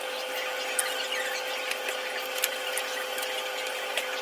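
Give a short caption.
Steady electric whine of a kitchen range-hood fan motor, with a few faint clicks of shellfish shells being peeled by hand.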